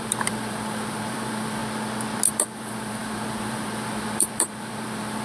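Two computer mouse clicks about two seconds apart, each heard as a close pair of sharp ticks, picking the two corners of a selection box. A faint steady low hum lies underneath.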